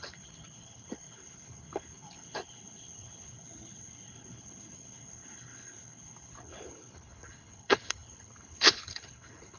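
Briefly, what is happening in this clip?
Crickets chirping in one continuous high-pitched trill.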